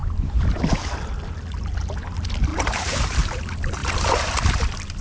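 Wind buffeting the microphone in a steady low rumble, with water splashing and scattered clicks and knocks that come and go, busiest in the middle of the stretch.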